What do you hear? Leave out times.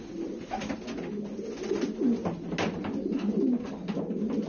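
Racing pigeons cooing over and over, low wavering coos that overlap one another. Scattered brief knocks and rustles come through the cooing.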